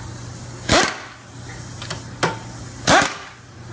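Air impact wrench, set light, snugging up the half-inch housing bolts in two short bursts about two seconds apart, with a few lighter clicks between.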